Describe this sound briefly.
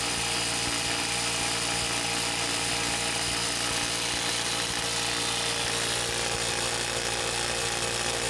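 Harbor Freight 2.5 HP, 21-gallon air compressor running steadily while it pumps up an empty tank. Its intake is fitted with a 3D-printed nylon muffler, which takes much of the rumble out and leaves a significant amount of mechanical noise and vibration.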